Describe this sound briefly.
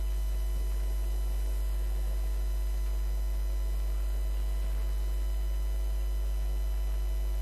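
Steady electrical mains hum with a stack of overtones.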